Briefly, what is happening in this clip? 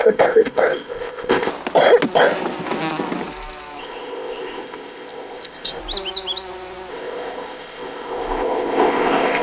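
Flying insects buzzing close by, a wavering drone that comes and goes, with a couple of short bird chirps.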